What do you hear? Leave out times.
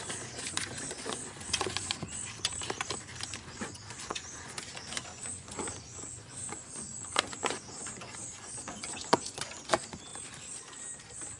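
Irregular clicks and knocks of a wire bird cage being handled as a bird is pushed through its small door.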